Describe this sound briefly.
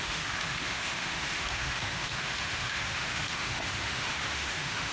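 Steady rain falling, an even hiss, with a few faint taps and clicks here and there.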